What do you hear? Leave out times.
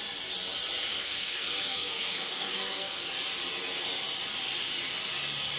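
Angle grinder with a cut-off disc cutting galvanized sheet steel, a steady high hiss.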